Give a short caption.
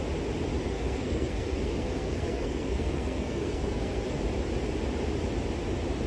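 Steady rushing noise of river rapids, with wind on the microphone; no distinct events.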